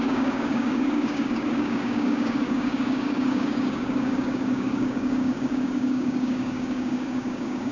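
Distant two-car ÖBB class 5047 diesel railcar running along the line, heard as one steady low engine hum that slowly fades.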